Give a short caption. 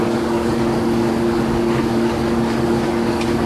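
A steady mechanical hum holding two low pitches over an even hiss.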